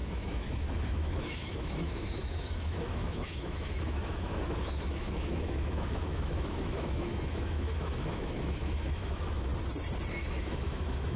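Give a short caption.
Loaded covered hopper cars of a freight train rolling past close by: a steady, loud rumble of steel wheels on rail, with frequent clicks as wheels cross rail joints.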